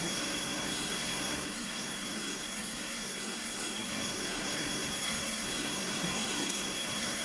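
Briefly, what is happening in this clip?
Steady whir of a cone calorimeter's exhaust fan and methane burner during a 5 kW methane calibration burn, with a steady hum and a few faint clicks.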